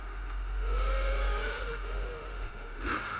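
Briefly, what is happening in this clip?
Dirt bike engines revving up and down unevenly, with twigs and brush scraping and clattering against the bikes.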